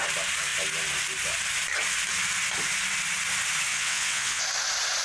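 Pork cubes frying with onion in a wok, a steady sizzle, while a metal spatula stirs them, scraping and knocking against the pan a few times.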